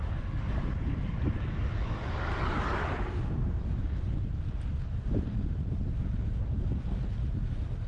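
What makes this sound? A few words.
wind noise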